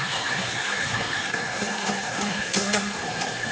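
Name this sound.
machinery hum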